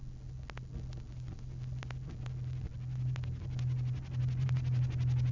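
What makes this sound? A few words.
vinyl record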